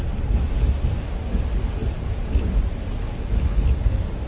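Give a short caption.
Bus running at speed: a steady low rumble of engine and road noise, with occasional knocks and rattles.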